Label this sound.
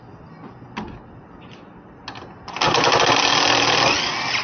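power driver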